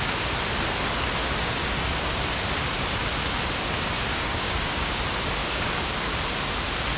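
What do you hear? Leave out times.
Steady rushing of water from a waterfall and river, an even noise that never breaks or changes.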